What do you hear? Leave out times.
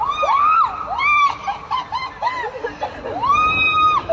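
People screaming on a tube water slide. A long high scream is held.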